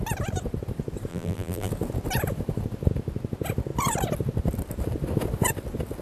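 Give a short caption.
Dense, fast crackling and rustling of footsteps on dry corn litter and stalks brushing past while walking a corn-maze path. A few brief voices break in.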